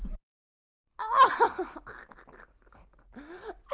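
A woman straining and groaning in a choke hold, with panting breaths and gasps. The sound drops out completely for about half a second near the start, then a loud strained cry follows.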